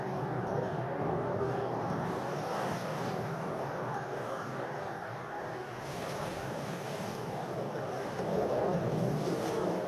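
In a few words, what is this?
jet aircraft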